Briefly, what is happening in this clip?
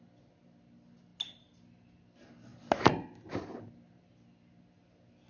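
Lovebirds moving about in a wire cage.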